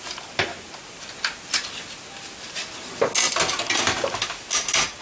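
A graphics card's power cable and plastic connector being handled and pushed into the card's power socket: a few scattered clicks at first, then a dense run of clicking and rattling from about three seconds in.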